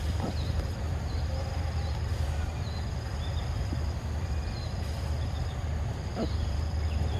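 Forest insects droning steadily at a high pitch, breaking off now and then, with many short faint chirps and a steady low hum beneath.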